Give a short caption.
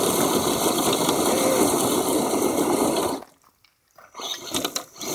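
Electric 1/10-scale RC trail truck crawling over loose gravel: a steady noisy crunch and whir of tyres on stones and drivetrain.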